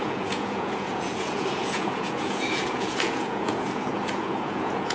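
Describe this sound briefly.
Paper and card being handled: a documentation envelope and a black cardboard folder from a laptop box, giving a few soft taps and rustles.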